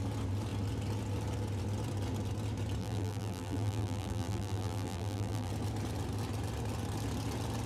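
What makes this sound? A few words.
drag car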